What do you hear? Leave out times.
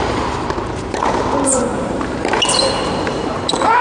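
Tennis rallies on a hard court: sharp racket strikes and ball bounces at an irregular pace.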